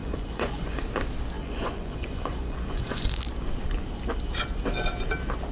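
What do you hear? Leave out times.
Biting into and chewing crispy fried chicken: crunching of the breaded crust and chewing with many small scattered crackles and clicks.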